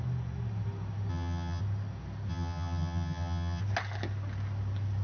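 A slowpitch softball bat hitting a pitched ball: one sharp crack about four seconds in, with a fainter click just after, over a steady low hum.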